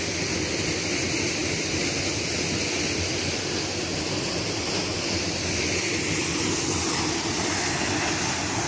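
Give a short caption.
Waterfall.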